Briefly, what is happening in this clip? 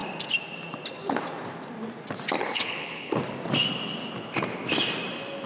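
Tennis rally on an indoor hard court.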